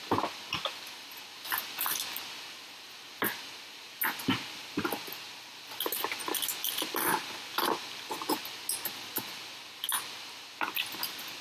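Plastic component bags crinkling and small parts tapping against a plastic storage case as they are packed back into its compartments: irregular light clicks and rustles, the sharpest about seven seconds in.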